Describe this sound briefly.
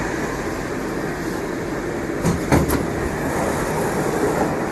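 Moscow metro train of type 81-765/766/767 "Moskva" running between stations.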